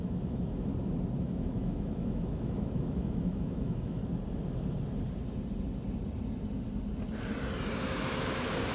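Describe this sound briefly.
Mark VII AquaDri car-wash dryer blowers running, a loud steady rush of air with a low rumble, heard from inside the car as the water is blown off the glass.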